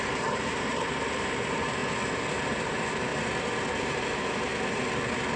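Vacuum pump of a CNC router's vacuum hold-down table running steadily, an even loud rushing noise with a faint hum in it. Near the end it drops noticeably in level as one of the table's zone valves is turned.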